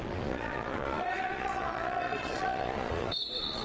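Gymnasium crowd noise at a wrestling match: spectators and coaches shouting over a steady hall babble.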